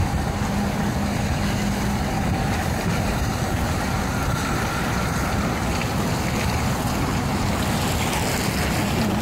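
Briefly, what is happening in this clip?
Steady low rumble of outdoor background noise with a faint low hum.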